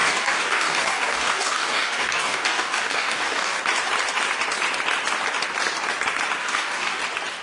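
Applause from many hands clapping, slowly dying down.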